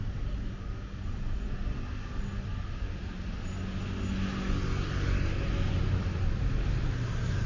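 Street traffic with a car engine running close by, louder in the second half.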